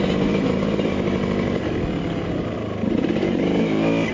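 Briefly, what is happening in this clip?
Motorcycle engines, among them a Suzuki JR50 minibike's small two-stroke, revving up and easing off again and again as they ride, the pitch rising and falling.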